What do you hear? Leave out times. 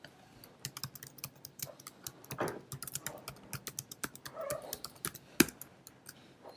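Typing on a computer keyboard: a few scattered key clicks.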